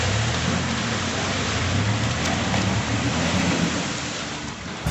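Rushing, spraying water as a 1997 Dodge Dakota 4x4 pickup drives through a creek, with its 3.9-litre V6 engine running under the splash. The water noise cuts off abruptly about four and a half seconds in.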